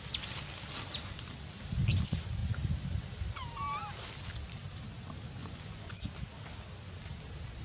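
Macaques calling: a few short, high-pitched squeals that rise and fall, a lower wavering call, and one sharp chirp near the end, over wind rumbling on the microphone about one and a half seconds in.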